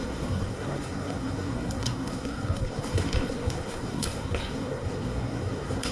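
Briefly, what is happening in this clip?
Soda being sipped and slurped from a paper plate.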